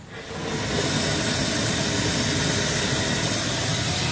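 Live steam hissing through a fire-tube boiler's blower ring as the blower valve is opened: it builds up within about a second into a steady, even rush. The steam jet up the stack forces a strong draft through the firebox.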